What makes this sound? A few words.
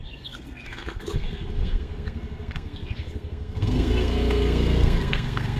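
motor scooter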